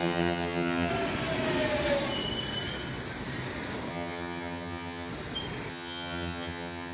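Jubilee line 1996-stock tube train passing and moving away over the rails, its whine falling in pitch in the first couple of seconds. High-pitched wheel squeal comes and goes from about a second in as the train runs on, and the running noise slowly fades.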